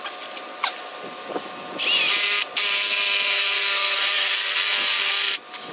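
Cordless drill with a 3/8-inch bit boring out pilot holes in the metal plate of a clutch pedal bracket. A few light clicks, then the drill runs steadily from about two seconds in for some three and a half seconds, with a brief stop partway through.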